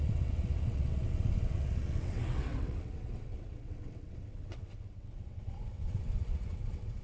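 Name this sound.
motorcycle engine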